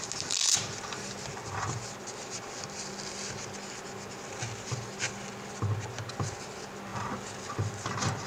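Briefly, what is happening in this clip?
Hands handling a VR headset and its fabric head strap: scattered rubbing, scraping and light plastic knocks.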